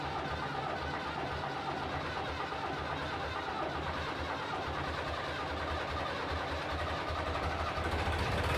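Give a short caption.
1974 David Brown 996's four-cylinder diesel engine running just after a cold start, with the cold-start tap in. The engine has low compression from broken top piston rings.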